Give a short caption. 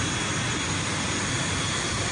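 Aircraft turbine engine running steadily, a loud continuous rush with a thin high-pitched whine over it.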